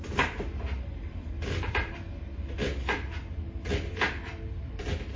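Household clatter from someone cooking in the kitchen: short knocks or scrapes, mostly in pairs, repeating roughly once a second over a low steady hum.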